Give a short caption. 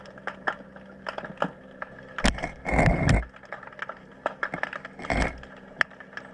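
Underwater crackling.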